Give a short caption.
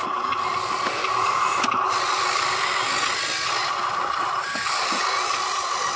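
Electric drive motor and gearbox of an RC dump truck whining steadily as it drives over dirt.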